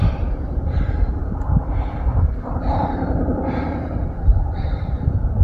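A hiker breathing hard on a steep climb, about one breath a second, over wind rumbling on the microphone. The sound cuts out briefly near the end.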